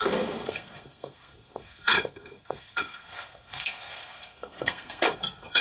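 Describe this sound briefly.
Chopsticks and spoons clicking against ceramic bowls and plates in quick scattered clinks, with eating noises such as slurps and chewing in between.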